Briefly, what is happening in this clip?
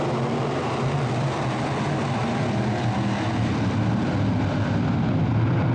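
A field of IMCA Modified dirt-track race cars' V8 engines running loud together, the sound rising and falling as the pack sweeps past.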